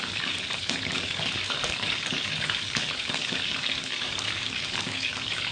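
Whole fish frying in hot oil in a wok: a steady sizzle with many small crackling pops.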